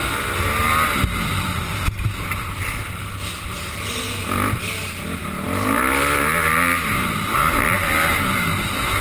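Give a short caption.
Dirt bike engine revving up and down over and over, its pitch climbing and falling as it accelerates, shifts and backs off for the turns.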